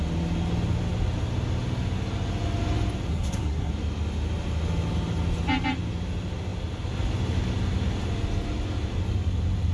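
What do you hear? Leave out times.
Straight-piped International DT466E inline-six turbo diesel running under way, heard from the driver's seat: a loud, deep exhaust drone that steps up and down in level as the truck accelerates and cruises.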